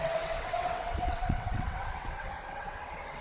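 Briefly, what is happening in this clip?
Sapporo subway train accelerating away from the platform into the tunnel: the electric motors' whine rises steadily in pitch over a fading rumble.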